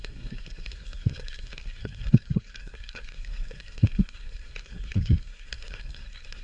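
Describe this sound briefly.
Water heard underwater.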